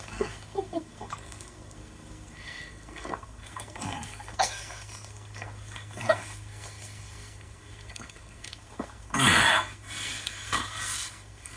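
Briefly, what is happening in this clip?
A man drinking from and handling a plastic water bottle over a steady low room hum: scattered small gulps, rustles and clicks.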